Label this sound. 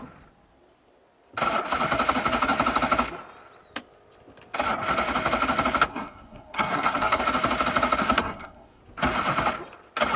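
outboard motor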